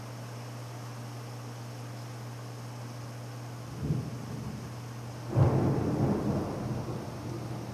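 Thunder from a storm with nearby lightning strikes: a first rumble about three and a half seconds in, then a sudden, louder roll about a second and a half later that slowly dies away, over a steady low hum.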